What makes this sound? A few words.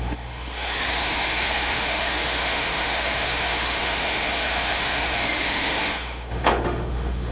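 hair dryer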